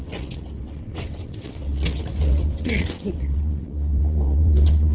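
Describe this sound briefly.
Irregular sharp snaps and clicks of twigs and branches being cut with loppers and broken among dry brush.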